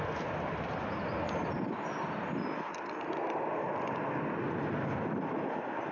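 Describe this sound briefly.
Twin-engine jet airliner's engines at take-off power as it climbs away, a steady rushing noise.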